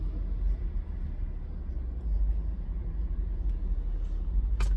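Low steady rumble of a car idling, heard from inside the cabin, with a couple of sharp clicks near the end.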